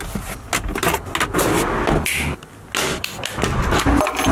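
A quick, irregular run of sharp clicks and knocks from door hardware: a car door handle being pulled and its latch releasing, and a metal door knob being turned. There is a short pause a little past the middle.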